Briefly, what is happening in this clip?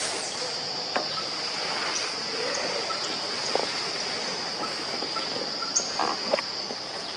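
Insects droning steadily at one high pitch, forest background sound, with a few short high chirps and faint clicks over it.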